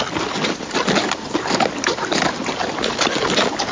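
An animal crunching and chewing carrots, a run of irregular small crunches.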